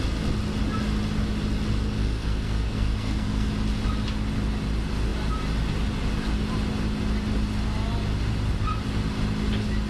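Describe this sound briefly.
Running sound of a former Tokyu 8000 series electric multiple unit heard from on board: a steady low rumble with a constant hum, with no change in pitch.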